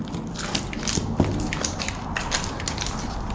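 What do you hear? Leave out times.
Footsteps and scuffs on a stony, muddy cave floor, with irregular clicks and knocks of loose rock underfoot.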